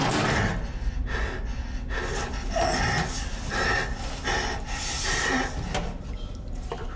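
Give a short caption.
A man's heavy breathing and low, muffled voices in a cramped space.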